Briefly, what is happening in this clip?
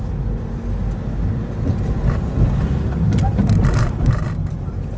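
Car driving slowly, its engine and tyre noise heard from inside the cabin as a steady low rumble.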